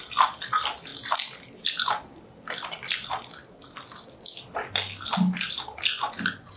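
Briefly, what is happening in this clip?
Close-miked wet chewing and lip-smacking of spicy braised pig's trotters (bul jokbal), a dense, uneven run of sticky clicks and smacks.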